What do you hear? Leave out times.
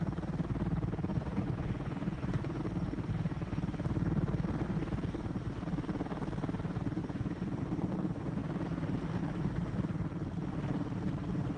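Erickson S-64 Air-Crane heavy-lift helicopter hovering overhead with a slung load: a loud, steady rotor and turbine drone.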